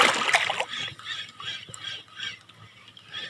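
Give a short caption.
A fishing reel being cranked to retrieve a lure: a faint, steady, evenly repeating ticking.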